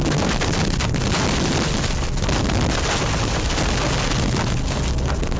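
Rally car at speed on a loose gravel stage, heard from onboard: the engine working hard with its note rising and falling, over a constant rush of gravel under the tyres and wind on the microphone.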